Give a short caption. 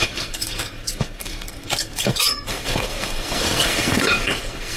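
Rummaging through discarded items in a dumpster: hard objects clattering and clinking against each other.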